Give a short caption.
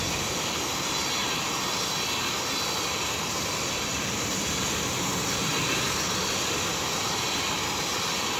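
Railroad tank cars of a long freight train rolling past, a steady rumble and rattle of steel wheels on rail.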